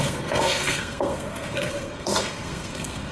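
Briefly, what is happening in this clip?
A kitchen utensil stirring and knocking against a pot or dish during food preparation, giving a series of irregular sharp clinks and scrapes.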